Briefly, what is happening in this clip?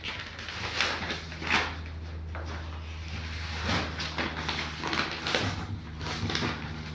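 A sheet of paper crinkling and scraping as it is pressed and rubbed over a spray-painted board, in short irregular scratchy bursts over a steady low hum.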